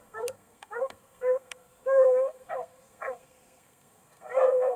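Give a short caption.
Hunting dogs baying in repeated bursts of barks and howls while trailing a hare, with short pauses between the bursts.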